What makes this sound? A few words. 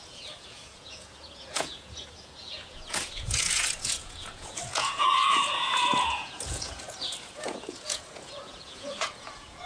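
pruning shears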